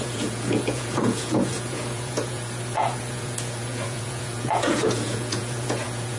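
Small scattered clicks and taps of goosebeak setting pliers working the prongs of a white gold ring, tightening its loose stone. The sharpest click comes about two and a half seconds in, with a small cluster about four and a half seconds in.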